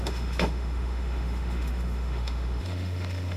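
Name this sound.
plastic wrap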